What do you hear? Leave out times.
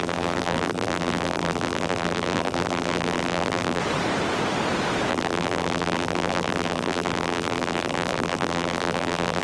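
Blizzard ambience.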